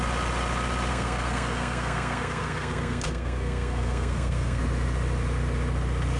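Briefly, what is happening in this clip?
A Cummins diesel engine on a 60 kW generator runs steadily.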